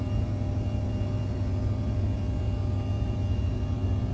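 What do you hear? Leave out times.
Airliner engines at takeoff power heard from inside the cabin: a loud, steady drone with a deep hum during the takeoff roll and climb.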